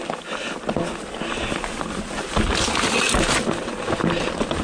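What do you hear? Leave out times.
Mountain bike rolling down a rocky, stony trail: tyres crunching over loose stones, with many short clicks and knocks as the bike rattles over the bumps.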